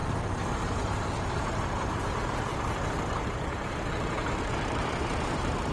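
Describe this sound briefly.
Truck's 5.5-litre inline-six turbo diesel engine idling steadily.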